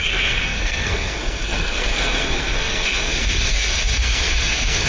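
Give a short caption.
Wind buffeting a kitesurfer's body-mounted action camera as the board skims over choppy water: a steady low rumble under a hiss of spray and chop that swells now and then.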